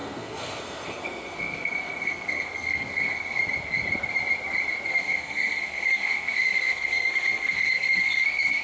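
Merseyrail electric train's wheels squealing against the rails as it moves past, one steady high-pitched squeal that begins about a second in and grows louder, over the rumble of the running train. A brief sharp crack near the end.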